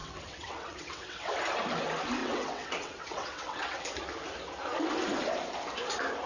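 Water sloshing and lapping as a person wades chest-deep through a flooded mine tunnel, with a few sharper splashes in the second half.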